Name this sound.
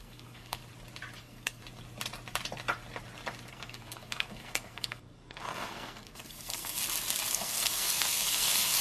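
frying pan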